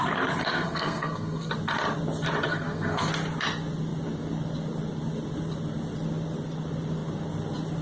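Plastic felt-tip pens clicking and clattering against each other and the table as a hand sorts through them, for about four seconds. After that only a steady low hum remains.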